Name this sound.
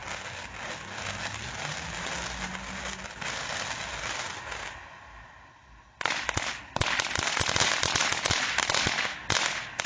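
firework fountain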